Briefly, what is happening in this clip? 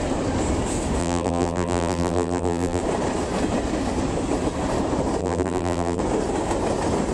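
CSX freight train of covered hopper cars rolling past close by: a steady, loud rumble and clatter of steel wheels on the rails.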